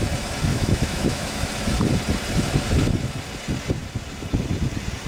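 Wind buffeting the microphone: a low, uneven rumble that comes in irregular gusts.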